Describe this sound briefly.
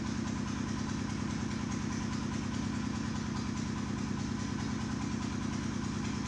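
An engine idling steadily at an even pace.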